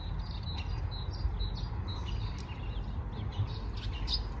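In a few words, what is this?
bird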